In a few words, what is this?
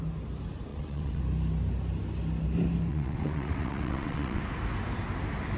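road traffic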